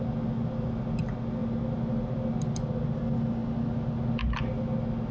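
Clicks of a computer mouse and keyboard: a couple of light single clicks, then two louder pairs of clicks in the second half, over a steady low hum.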